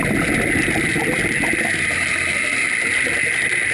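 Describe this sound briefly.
A scuba diver breathing underwater through a regulator.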